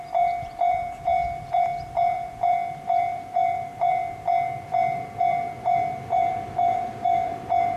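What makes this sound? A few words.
train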